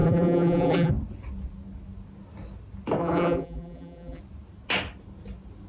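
Household handling sounds: a short sliding scrape that ends in a sharp click, then a brief swish and another sharp click, like a drawer or cabinet being worked.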